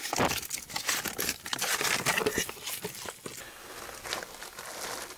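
Unpacking handling noise: a paper instruction manual and the plastic bag around a ceramic tower space heater rustle and crackle in irregular bursts. The sound is busiest in the first half and softer near the end.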